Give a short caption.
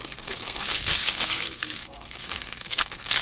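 Foil wrappers of trading-card packs being torn open and crinkled by hand, with the cards inside handled and shuffled, in irregular bursts of crackling.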